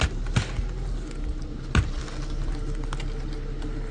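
Scattered sharp clicks over a low steady hum; the loudest click comes about two seconds in.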